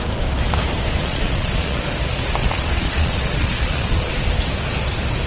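Steady outdoor background noise from wind buffeting a handheld camera's microphone: a low rumble under an even hiss, with no distinct events.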